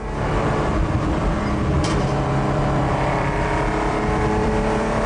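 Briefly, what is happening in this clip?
Jaguar's engine heard from inside the cabin in dynamic mode, accelerating, its note rising.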